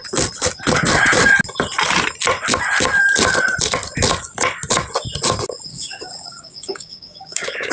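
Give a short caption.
Kitchen knife slicing thin shreds off a cabbage wedge on a wooden cutting board.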